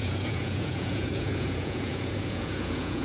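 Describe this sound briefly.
Steady street traffic on a rain-wet road: engines running and tyres hissing as vehicles pass.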